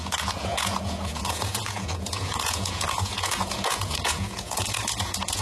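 Fine glitter being poured from a crinkling plastic bag into a plastic cup: irregular small clicks and rustles that get busier about halfway through.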